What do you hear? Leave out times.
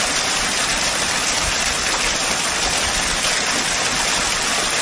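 A three-tiered waterfall about 72 m high, its water falling steadily into the plunge pool: an even, unbroken rushing hiss, bright and high.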